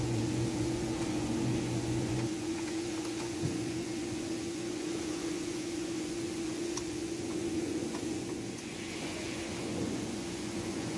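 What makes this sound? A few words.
mechanical hum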